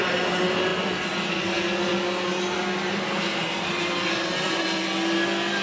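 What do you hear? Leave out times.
Several racing go-kart engines running at high revs, a steady tone mixed with pitches that slide up and down as the karts pass and drive through the corners.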